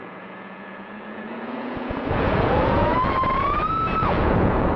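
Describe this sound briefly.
Brushless electric motors of an FPV drone, heard through its onboard camera with air rushing past.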